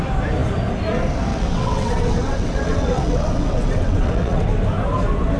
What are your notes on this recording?
crowded and busy atmosphere at Plazuela Ecuador: people at the taxi stand, in bars, at the fruit sellers, passers-by, (SD702, DPA4060)